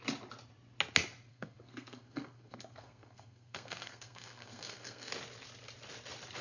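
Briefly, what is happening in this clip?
Chip packaging being handled.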